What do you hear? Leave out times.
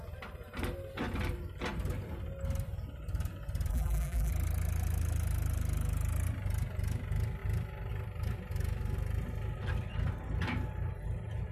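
Diesel engines of a backhoe loader and a Mahindra tractor running.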